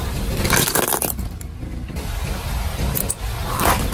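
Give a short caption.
A car tyre slowly rolling over and crushing objects: a plastic toy cracking.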